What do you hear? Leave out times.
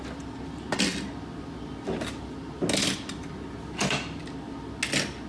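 Small toy cars being set down and knocked against each other on a toy race track mat.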